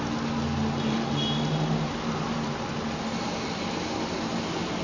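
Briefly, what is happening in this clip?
Road traffic: motor vehicles running with a steady hum and road noise.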